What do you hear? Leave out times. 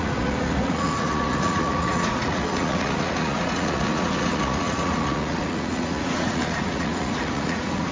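TCM horizontal auto-tie hydraulic baler running: a steady machine hum from its hydraulic power unit, with a few faint steady tones over even mechanical noise.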